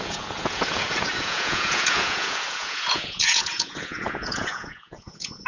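A rushing noise swells and fades over the first three seconds, then light metallic clinks as a bolt is fitted by hand into a hole in a truck's rear axle housing.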